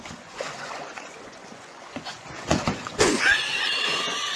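A few knocks and thumps as a man topples backward into a small rowboat, followed by a loud, high-pitched, wavering squeal of laughter.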